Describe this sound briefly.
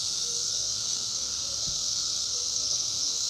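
Chorus of Brood X periodical cicadas, a steady, high-pitched droning buzz that goes on without a break.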